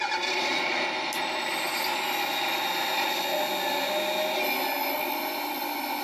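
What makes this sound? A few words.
RC sound module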